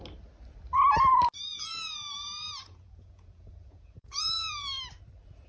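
Young tuxedo kitten meowing: a loud short meow about a second in, then two longer, high, whiny meows that waver up and down in pitch.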